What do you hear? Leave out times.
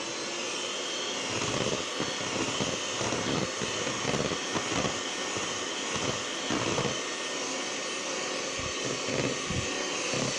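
Electric hand mixer whining up to speed and running steadily as its beaters whisk egg-yolk batter in a plastic bowl while oil and milk are beaten in, with irregular knocks as the beaters hit the bowl.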